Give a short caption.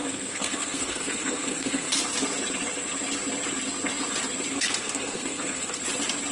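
Steady sound of water with scattered sharp knocks and clicks.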